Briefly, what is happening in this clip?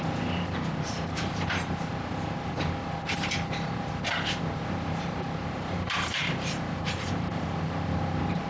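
Restaurant kitchen and counter background.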